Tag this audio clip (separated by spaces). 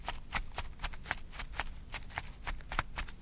Animal Paper step stepping